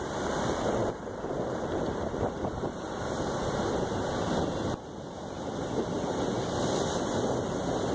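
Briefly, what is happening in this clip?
Ocean surf rushing onto a pebbly beach, mixed with wind on the microphone.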